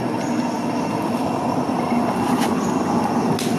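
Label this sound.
background noise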